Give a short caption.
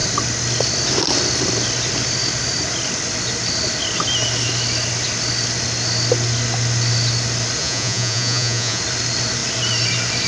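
Insects chirping in a steady, evenly spaced high pulse, with a few short wavering bird calls and a low steady hum underneath.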